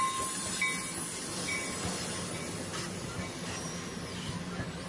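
Amtrak Cascades passenger train with Talgo coaches rolling past close by, its wheels rumbling and clattering on the rails. Over the first two seconds a short high ringing tone repeats about once a second.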